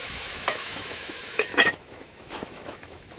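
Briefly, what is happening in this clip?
Food sizzling in hot oil in a cast-iron Dutch oven over campfire coals, stirred and scraped with a metal spatula in many short strokes.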